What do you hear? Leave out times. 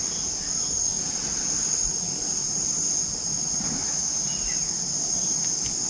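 Steady chorus of insects in the surrounding vegetation: a continuous high, unbroken buzz that holds at the same pitch throughout, faint under a low background hush.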